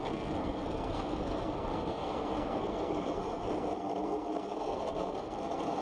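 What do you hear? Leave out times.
Unpowered gravity speed trike rolling downhill at speed: a steady, loud roar of its wheels on rough asphalt, mixed with wind rushing over the onboard microphone.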